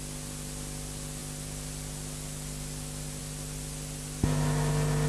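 Low, steady electrical hum with faint hiss, the background of an old videotape recording. A little before the end it jumps suddenly louder and the hum grows stronger.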